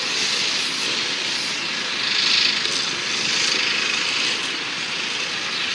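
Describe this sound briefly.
Outdoor ambience.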